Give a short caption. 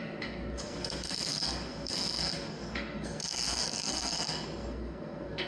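Arc welder tack-welding a steel frame.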